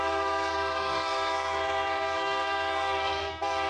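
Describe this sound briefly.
Diesel locomotive air horn sounding a series of blasts over the low rumble of the engine.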